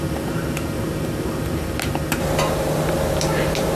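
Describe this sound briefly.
Thick pancake batter being piped from a piping bag into a nonstick frying pan.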